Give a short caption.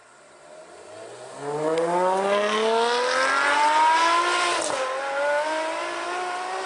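Ferrari 599's V12 engine accelerating hard, its pitch climbing through the revs with two upshifts that drop the pitch before it climbs again.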